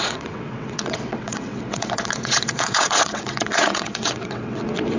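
Foil trading-card pack being torn open and its wrapper crumpled. A few small clicks at first, then a flurry of sharp crinkles and rips about two seconds in.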